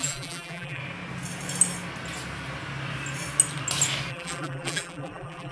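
Scattered light clinks and taps at a steel mixing bowl as sugar is sprinkled onto chopped vegetables, over a low steady hum.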